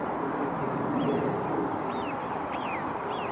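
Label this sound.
waterbird flock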